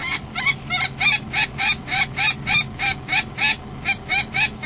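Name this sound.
kestrel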